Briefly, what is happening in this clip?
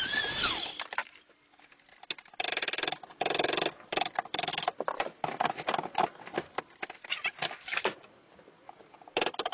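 A wooden mallet strikes a wood chisel in runs of sharp knocks, chopping wood out of an old workbench.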